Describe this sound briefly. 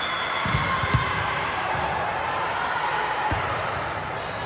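Volleyball being struck during a rally in a gym hall: about four sharp thuds of hand on ball, over a steady murmur of players' and spectators' voices.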